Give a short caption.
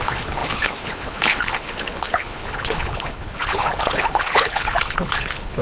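Hands sloshing and scooping through shallow, muddy ditch water, making irregular short wet splashes and slops.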